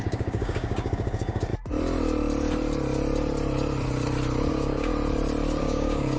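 Enduro dirt bike engine running, first chugging at low revs in fast even pulses, then after an abrupt break about one and a half seconds in, running steadily at higher revs.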